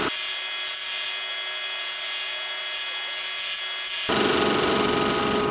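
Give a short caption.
Wood lathe motor spinning up to speed with a steady whine, while a half-inch bowl gouge cuts the unopened pine cone in a series of passes, each pass a rough scraping hiss.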